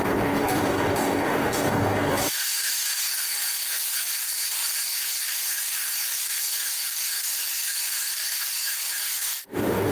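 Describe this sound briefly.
Angle grinder grinding a hardened steel tap clamped in a vise, shaping the tap into a lathe threading tool.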